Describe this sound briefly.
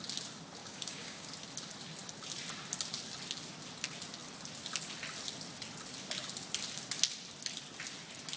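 Steady rain falling, with many individual drops and drips landing on wet stone paving and water.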